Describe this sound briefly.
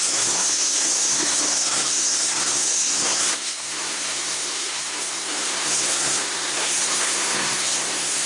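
Garden hose spray nozzle jetting water onto a boat console to rinse off cleaning soap.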